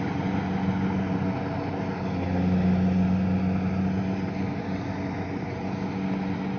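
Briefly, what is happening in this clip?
Small rice combine harvester's engine and threshing machinery running steadily under load while it harvests, a low, even hum.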